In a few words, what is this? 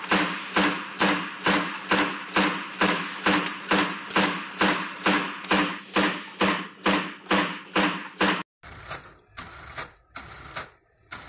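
factory machines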